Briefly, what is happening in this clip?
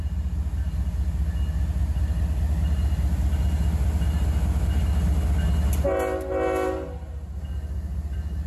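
CSX diesel freight locomotives passing close by, their engines running with a deep steady rumble.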